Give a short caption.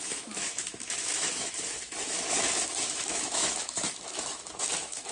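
Packaging crinkling and rustling as a package is opened and a hoodie unwrapped, in irregular handling noises with a few louder crackles.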